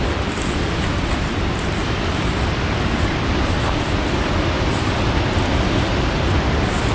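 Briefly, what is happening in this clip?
Steady rushing of river rapids pouring over low, stair-stepped rock ledges.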